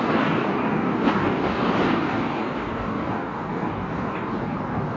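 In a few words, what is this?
vehicle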